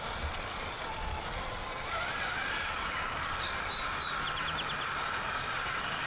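Redcat Gen9 1/10-scale RC trail truck crawling through dry reed grass: its electric motor and gearbox give a wavering whine that rises and falls with the throttle.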